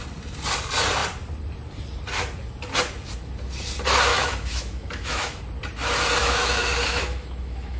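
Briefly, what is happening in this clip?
Irregular scraping strokes of a trowel spreading tile adhesive across the back of a ceramic tile, most of them short.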